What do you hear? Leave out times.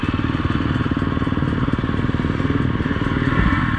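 Dirt bike engines idling at an enduro start line, a steady, even running note.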